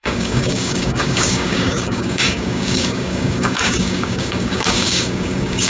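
Sharp, short clicks and taps from a felt-tip marker and its cap being handled and used on paper at a table, four louder ones roughly a second apart over faint room tone that starts just after a brief dead silence.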